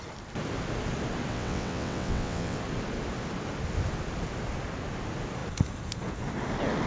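Strong wind blowing across the microphone, a steady rushing rumble that comes up suddenly about half a second in. Two sharp clicks come close together about five and a half seconds in.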